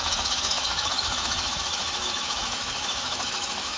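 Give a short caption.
Handheld electric drill running steadily under load, its bit boring into the steel frame of a York rake.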